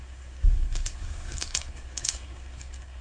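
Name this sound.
plastic packaging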